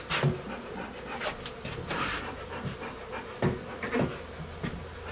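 A honeybee swarm humming steadily, with short breathy puffs of air and a few light knocks.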